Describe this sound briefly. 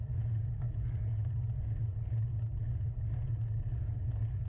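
Steady low wind rumble buffeting the microphone of an action camera mounted on a road bike's handlebars as the bike rides along a paved road.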